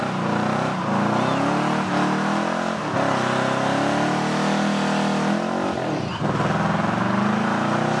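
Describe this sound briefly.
Classic American muscle car doing a long burnout, its engine held at high revs with the pitch wavering up and down as the throttle is worked. The spinning rear tyres hiss and squeal underneath as they smoke.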